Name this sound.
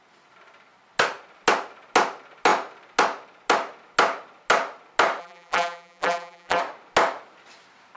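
mallet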